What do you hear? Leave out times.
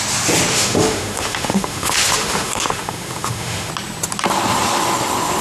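Camera handling knocks and clicks.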